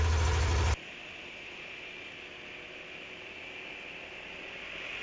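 Yamaha Aerox scooter engine idling, heard close to the CVT housing as a deep steady hum; the narrator takes its rough idle as a sign of an unhealthy engine, which he blames on the engine oil. About a second in the engine sound cuts off abruptly, leaving a steady hiss.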